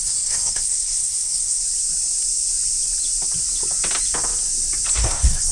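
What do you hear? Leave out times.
Steady high-pitched buzzing of insects throughout.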